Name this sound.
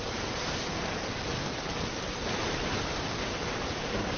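sizzling meat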